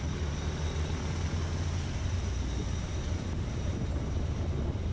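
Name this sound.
traffic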